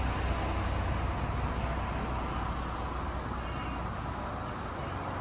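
Steady rumble of motor vehicles and road noise.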